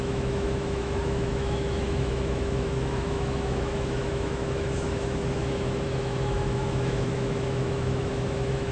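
Steady machine hum: a constant mid-pitched tone over a lower drone and a faint hiss, unchanging in level.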